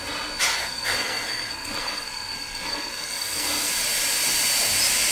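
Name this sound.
steam locomotive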